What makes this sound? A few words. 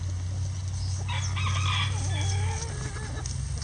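rooster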